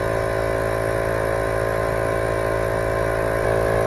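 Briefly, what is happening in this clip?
VIAIR 450p-RV portable 12-volt air compressor kicking in and running steadily under load, pumping a heavy motorhome steer tire above 110 psi toward 130 psi.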